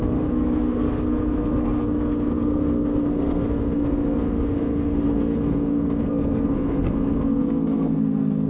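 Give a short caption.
Sport motorcycle engine running at a steady cruise, heard from the rider's seat with wind rushing over the microphone.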